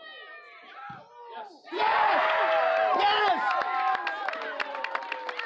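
Sideline spectators shouting and cheering a goal, breaking out suddenly and loudly about two seconds in after a few rising excited calls, with scattered clapping.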